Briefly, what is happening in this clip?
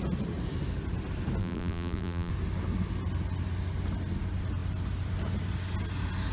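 Steady road noise inside a car driving in heavy rain.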